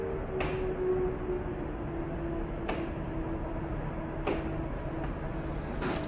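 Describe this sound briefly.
Shoemaker's metal hammer tapping leather laid on a stone slab.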